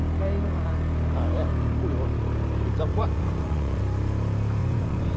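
Motorbike engine running steadily under the rider, a continuous low drone whose note shifts slightly about one and a half seconds in.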